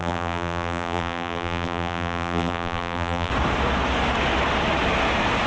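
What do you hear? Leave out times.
Steady city street traffic noise: a continuous low rumble of cars and general urban din, with no single event standing out.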